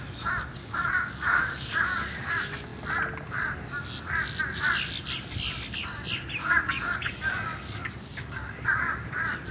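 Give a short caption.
Many birds calling at once: a dense, unbroken chorus of short repeated calls with no pause.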